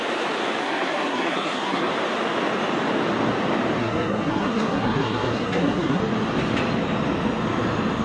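R160 subway train pulling out of the station and running off into the tunnel: a loud, steady noise of wheels on rail.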